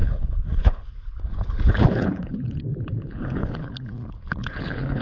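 Sea water rushing and slapping past a small boat, with wind buffeting the microphone. About two seconds in this gives way to water sloshing, gurgling and splashing around a camera held at the sea surface.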